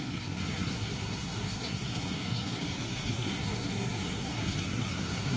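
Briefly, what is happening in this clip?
Old Massey-Harris self-propelled combine running while harvesting grain: its engine and threshing machinery make a loud, steady noise.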